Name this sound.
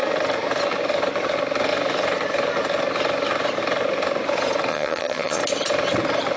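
motor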